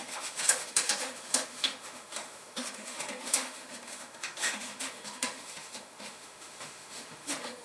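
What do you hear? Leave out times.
Light clicks, taps and rustling as parts of a foldable titanium wood stove are handled and fitted together.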